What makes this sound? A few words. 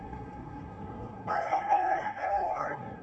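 rooster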